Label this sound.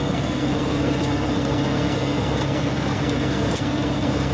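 aircraft engine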